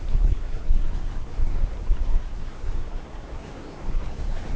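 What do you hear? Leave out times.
Strong, gusty wind buffeting the microphone.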